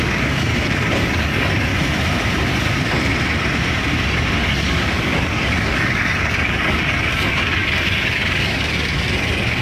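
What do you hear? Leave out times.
A container freight train's flat wagons rolling past on the adjacent track, giving a loud, steady rumble and clatter of steel wheels on the rails.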